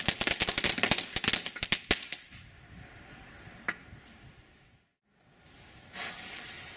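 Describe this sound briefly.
Lesli Vegas Volcano's cone fountain firework burning: its spark spray hisses, swelling to a loud steady rush.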